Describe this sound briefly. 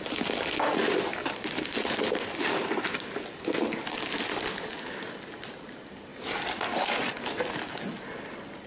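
Crunchy slime being squeezed and worked by hand: dense, irregular crackling and crinkling, with a couple of short lulls.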